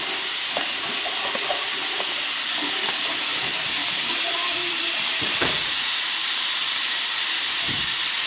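Bathroom sink tap running steadily, with water splashing over hands being washed under it; the sound cuts off suddenly at the end.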